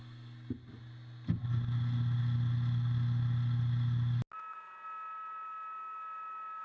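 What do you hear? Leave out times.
A small benchtop belt sander's electric motor, switched on after a few knocks and running with a loud low hum.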